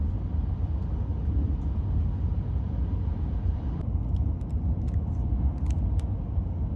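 Steady low rumble of a Hayabusa Shinkansen bullet train running along the line, heard from inside the passenger cabin. From about halfway through, light crinkles of a plastic snack wrapper handled close by.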